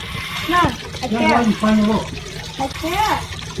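Soft fizzing of breath blown through a soapy hand towel on a plastic bottle, pushing out a foam bubble snake. Faint voices talk quietly through the middle of it.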